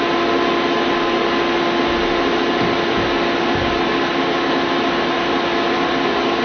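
12 kW low-frequency pure sine wave inverter running just after power-up in inverter mode with no load: a steady hum at one even pitch over a rushing noise.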